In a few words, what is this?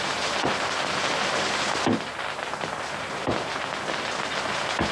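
taps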